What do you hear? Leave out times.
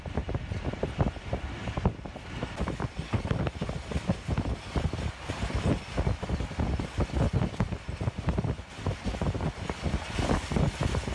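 A train running along the line, heard from inside a carriage by the window: a loud rush of noise with a dense rattle and clatter of the carriage and its wheels on the rails.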